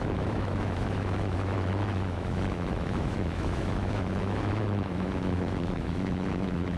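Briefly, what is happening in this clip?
Camera drone's motors and propellers humming steadily, loud and close on the onboard microphone.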